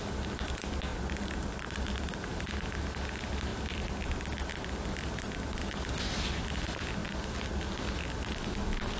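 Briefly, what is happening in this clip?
Whipped cream being piped from a disposable plastic piping bag onto banana slices: faint crinkling of the bag and soft, wet squishing, with many small scattered clicks.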